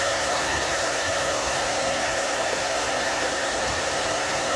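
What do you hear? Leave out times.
Handheld hair dryer blowing steadily on the fur of a taxidermy mount.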